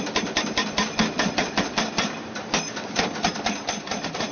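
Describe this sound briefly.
Indeco HP 12000 hydraulic breaker on an excavator, pounding rock in rapid, evenly repeating blows.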